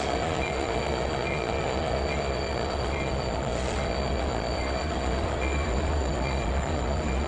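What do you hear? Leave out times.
Diesel freight locomotives rolling slowly past: a deep engine rumble under a steady high-pitched squeal of wheel flanges.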